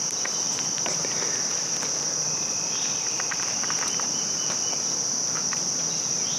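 Steady, high-pitched chorus of crickets in the woods, with a few faint ticks about half a second and a second in.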